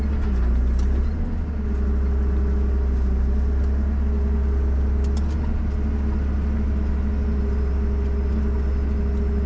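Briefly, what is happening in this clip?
Valmet 860 forwarder's diesel engine running steadily with a deep drone, heard from inside the cab while the hydraulic crane works.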